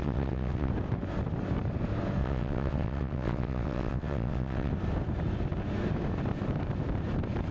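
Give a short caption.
Steady wind rushing over the action camera's microphone on a moving Honda Forza 350 scooter, with the scooter's engine and tyre noise underneath.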